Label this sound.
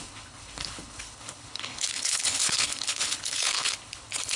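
card pack wrapper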